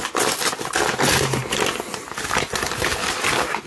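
Kraft paper mailer envelope crinkling and rustling in irregular bursts as it is handled and pulled open by hand.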